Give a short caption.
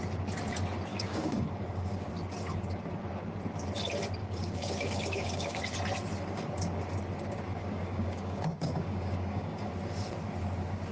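Water running into a kitchen sink over a steady low hum, with a few short knocks and clinks of kitchenware.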